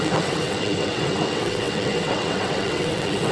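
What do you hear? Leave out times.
Synix 7kg front-loading washing machine in its wash cycle, its motor whirring steadily as it turns the drum of laundry.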